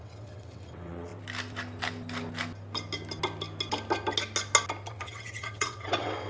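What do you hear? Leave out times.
Kitchen handling sounds of dishes and utensils.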